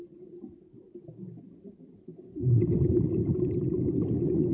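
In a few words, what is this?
breathing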